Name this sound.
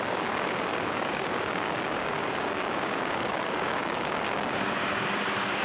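helicopter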